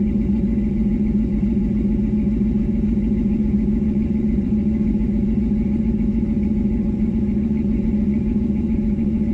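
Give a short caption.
Dodge Ram 1500's 5.7 L Hemi V8 idling steadily just after a cold start, heard at the dual exhaust tips.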